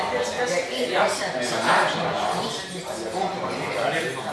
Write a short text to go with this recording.
indoor atmo in another famous hungarian cafe -steps, loud speeches and sounds from the kitchen, international city scapes and social ambiences